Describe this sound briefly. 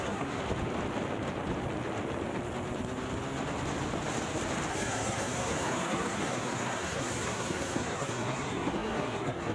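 Wind rushing over the microphone of a moving motorcycle, with the bike's engine and road noise underneath.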